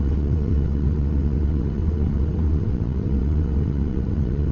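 Steady low rumble inside the cabin of a Boeing 737-700 descending on approach, heard from a seat over the wing: airflow and its CFM56-7B turbofan engines, with a faint steady hum.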